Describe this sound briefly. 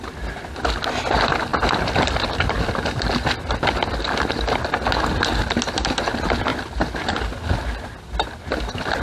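Mountain bike rolling over rocky, leaf-covered singletrack: a steady rolling noise from the tyres with many sharp clacks and rattles as the bike hits rocks and roots.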